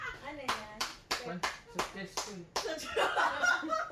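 A run of about eight sharp hand claps over some two seconds, roughly three to four a second, mixed with laughing voices.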